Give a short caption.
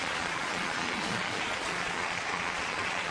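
Studio audience breaking into applause: dense, steady clapping that starts suddenly.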